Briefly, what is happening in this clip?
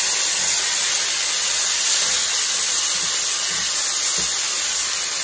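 Shrimp and scrambled egg sizzling in a hot nonstick wok, with a wooden spatula stirring and scraping the pan.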